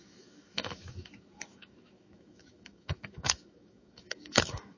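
Scattered light clicks and taps of Pokemon trading cards being handled and shuffled, with a few sharper taps in the second half.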